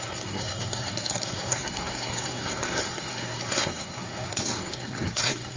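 Pancit noodles sizzling in a frying pan while being stirred, with the stirring utensil knocking sharply against the pan twice near the end.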